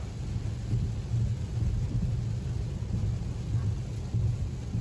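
Heavy rain hitting a moving car's roof and windshield, heard from inside the cabin: a steady hiss over a deep, continuous rumble of tyres on the wet road.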